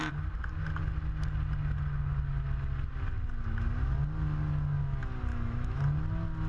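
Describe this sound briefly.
Exhaust note of an Opel Corsa OPC Nürburgring's turbocharged four-cylinder at hard track driving, heard right at the tailpipe: the revs climb again and again, with brief breaks at each upshift, and fall away with wavering dips under braking and downshifts. A steady low rumble of wind and road noise runs underneath.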